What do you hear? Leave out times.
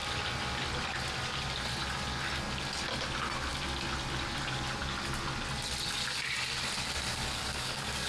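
Chicken deep-frying in a wok of hot oil: a steady sizzle over the rush of a gas wok burner.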